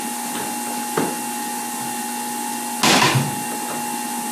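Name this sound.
cupboard door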